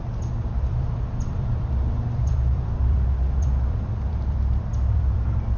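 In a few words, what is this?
bird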